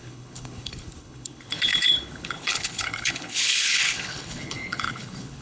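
Crockery and cutlery clinking at a café counter as a small coffee is prepared. There is a quick run of ringing clinks about one and a half seconds in, then a few knocks, a short hiss about three and a half seconds in, and lighter clinks near the end.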